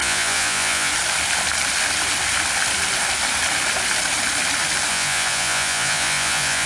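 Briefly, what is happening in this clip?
Illuminated pond fountains, their many vertical water jets falling back onto the water in a steady, even rush of splashing.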